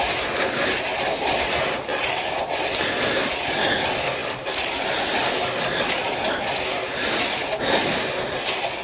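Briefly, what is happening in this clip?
Steel wood-chisel blade rubbed back and forth on wet 400-grit sandpaper, a steady scraping with brief breaks between strokes, as the back of the new chisel is flattened.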